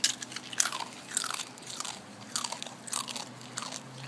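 A Jindo dog crunching and chewing crisp black bean and quinoa chips, in a series of irregular crunches.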